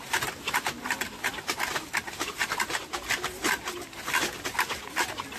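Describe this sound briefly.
Tea bushes being cut with hand-held tea plucking shears.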